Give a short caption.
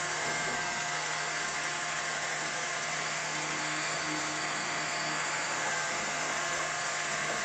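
Electric detail sander with a triangular pad starting up and running steadily at full speed, sanding cured cold-weld epoxy repair on the car body.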